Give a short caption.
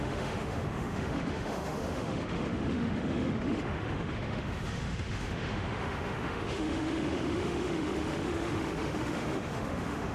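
Steady, loud wind rush and buffeting on a camera's microphone carried through the air in wingsuit flight.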